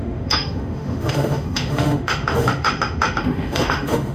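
A stone pestle knocking and scraping against a stone mortar in a quick, irregular run of sharp taps starting about half a second in, as ground chile de árbol powder is knocked out. A lemon being rasped on a fine hand grater goes on with it.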